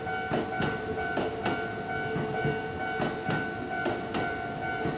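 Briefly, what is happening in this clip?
Japanese level-crossing warning alarm ringing steadily.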